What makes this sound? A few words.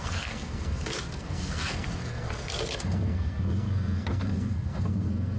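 ice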